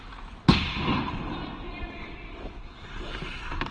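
One sharp crack of a hard hit on the ice, such as a puck or stick striking the boards, comes about a second in and rings out in the rink. Skate blades scrape on the ice around it, with a few lighter clicks near the end.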